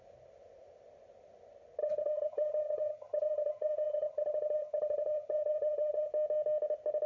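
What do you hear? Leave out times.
Morse code (CW) signal from an amateur station received on an RGO ONE HF transceiver on the 20 m band: a single steady tone near 600 Hz, rapidly keyed on and off in several runs with pauses between.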